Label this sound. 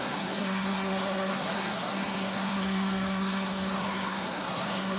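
floor scrubber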